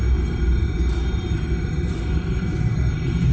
program: sound constructions - Kim Cascone @ program (excerpt)
Berlin, Deutschland